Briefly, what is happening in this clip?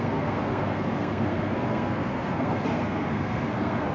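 Steady mechanical hum of heavy machinery running, with a low drone and a whine near 1 kHz over a rumble.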